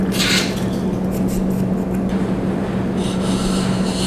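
A hand plane scraping across the end grain of a dovetail joint with a short stroke about half a second in, followed by fainter scuffs. Near the end, a hand rubs across the planed wood with a soft hiss, over a faint steady hum.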